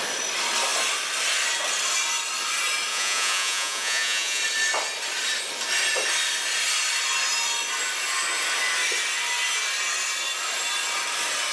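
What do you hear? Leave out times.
CN train 511E rolling past with its steel wheels grinding and squealing on the rails: a loud, continuous metallic rubbing with thin high squeals running through it and an occasional knock.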